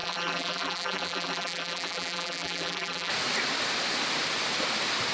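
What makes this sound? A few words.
stream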